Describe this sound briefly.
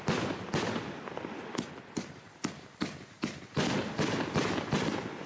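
A 100-shot, 30 mm fireworks cake (Corolla Blue) firing in rapid succession: launch thumps and bursts follow one another without a break.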